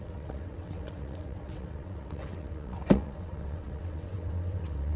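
Small clicks and scrapes of a spoon filling halved jalapeño peppers with cream cheese from a plastic tub, with one sharp knock about three seconds in. A steady low hum runs underneath and swells into a louder low rumble near the end.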